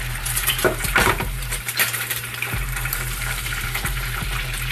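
Eggs frying in a pan, a steady sizzle broken by several sharp clinks and scrapes of a cooking utensil against the pan, over a steady low hum.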